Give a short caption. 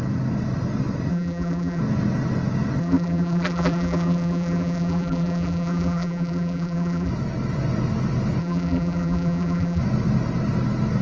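Steady hum of an idling vehicle engine, even and unchanging.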